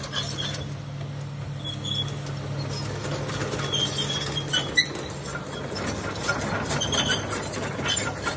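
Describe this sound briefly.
Komatsu 35-tonne crawler excavator's diesel engine running steadily, a low even hum.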